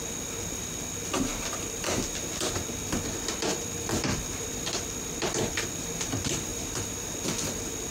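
Bengal cat climbing a floor-to-ceiling cat tree: a dozen or so irregular sharp taps and clicks of its claws and paws on the posts and platforms, starting about one and a half seconds in.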